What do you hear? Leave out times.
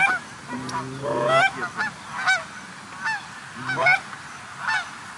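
Canada goose honks and clucks blown on hunters' goose calls, calling to a flock of geese.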